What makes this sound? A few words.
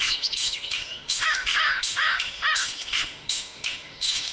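crow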